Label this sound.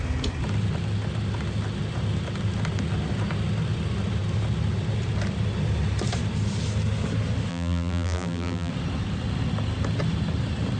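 plastic parts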